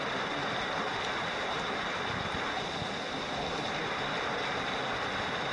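Shallow stream water rushing over a cobble riffle, a steady rushing sound, with a steady high-pitched whine underneath.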